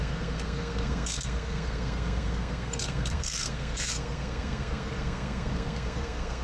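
A small hand wrench working bolts on the camshaft of a Sea-Doo Rotax engine: four short metallic clicking rasps about 1.2, 2.5, 3.4 and 3.9 seconds in, over a steady background hum.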